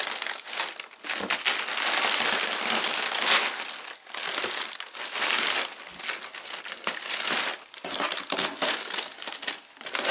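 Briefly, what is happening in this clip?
Packing paper and plastic wrap crinkling and rustling as they are handled and pulled out of a cardboard box, in irregular bursts with short pauses between.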